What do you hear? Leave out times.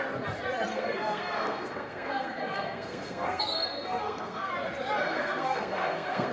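Many voices overlapping, spectators and people at mat side talking and calling out, carrying in a large gymnasium.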